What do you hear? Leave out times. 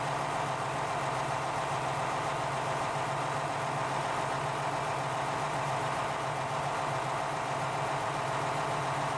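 Diesel engine of a KiHa 47 railcar idling steadily at a standstill, an even running note with no change in speed.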